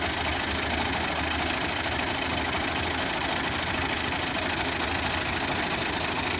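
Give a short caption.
Fiat 480 tractor's three-cylinder diesel engine running steadily, with no revving.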